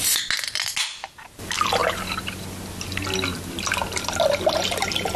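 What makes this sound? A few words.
liquid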